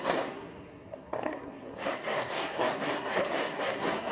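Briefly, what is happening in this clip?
Hand saw cutting through a strip of wood in quick, even back-and-forth strokes, in several long runs with short pauses between.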